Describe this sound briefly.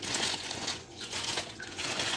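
Plastic packet crinkling and rustling as hands squeeze a sticky block of tamarind out of it into a glass bowl; quiet and irregular.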